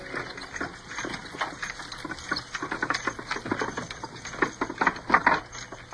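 Horse hooves clopping and a wooden covered wagon rattling as it rolls along: a rapid, irregular run of knocks, loudest a little past halfway and fading near the end.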